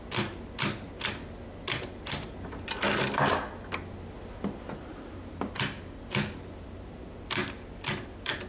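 Keys of a 1940s Monroe L series mechanical adding machine being pressed one by one, a sharp click each, as a seven-digit number is entered. About three seconds in comes a longer clatter as the main crank is turned forward to add the number in. Then seven more key clicks, and the crank clatters again near the end.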